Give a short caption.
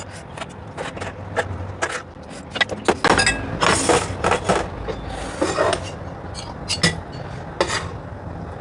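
Meat cleaver chopping through pan-roasted boneless chicken thighs on a wooden cutting board: irregular sharp knocks of the blade striking the board, with a few longer scraping strokes.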